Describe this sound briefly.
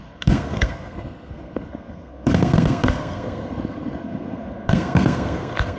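Aerial firework shells bursting.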